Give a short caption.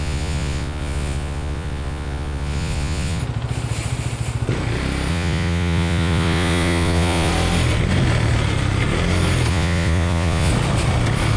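Handling and movement noises.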